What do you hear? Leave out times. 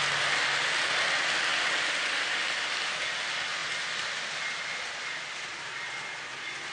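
O-gauge model freight train rolling on three-rail track: a steady rolling whir of wheels on rail.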